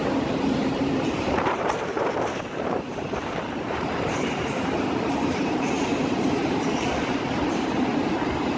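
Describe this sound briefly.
Intercity passenger coaches rolling past as the train pulls out: a steady rumble of wheels on rail.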